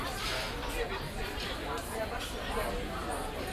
cologne, krebsgasse, eisladen unter vordach
lebhafter betrieb am eiscafe, nachmittags
spezielle akustische verdichtung da unter grossem vordach gelegen
soundmap nrw: social ambiences/ listen to the people - in & outdoor nearfield recordings
2 August 2008